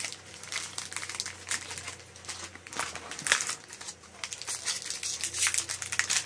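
Crinkling and crackling of a foil booster-pack wrapper being handled and torn open, in irregular bursts of small crackles.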